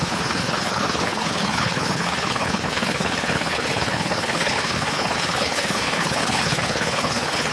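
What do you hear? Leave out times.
Army Super Puma-family transport helicopter lifting off and climbing away. Its rotor beats and its turbines whine steadily, and another helicopter's rotor is turning close by.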